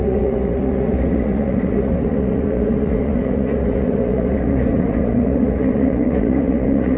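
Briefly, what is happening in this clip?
Montpellier line 3 tram running along its track: a steady rumble with a few steady humming tones over it and faint occasional clicks.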